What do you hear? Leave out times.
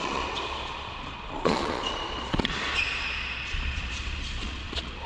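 Tennis rally.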